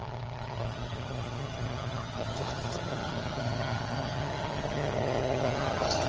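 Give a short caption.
Kawasaki Ninja 1000's inline-four engine heard from the saddle with wind noise.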